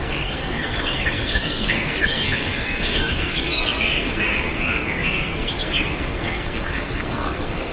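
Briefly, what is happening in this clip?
Wild birds singing and calling: a dense stream of quick chirps, trills and rapid repeated notes over a faint steady background hiss.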